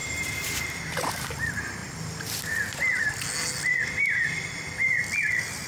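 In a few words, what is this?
bird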